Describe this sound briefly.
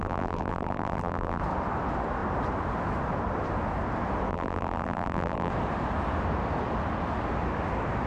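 Heavy road traffic on a wide multi-lane city avenue: a steady, unbroken wash of tyre and engine noise from passing cars.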